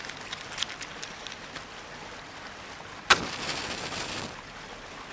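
Running water with scattered drips and small splashes, and one sharp loud splash or knock a little past three seconds in, followed by about a second of louder rushing water.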